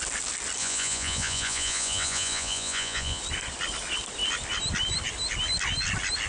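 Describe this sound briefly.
Mallard duckling peeping rapidly, a long run of thin high peeps.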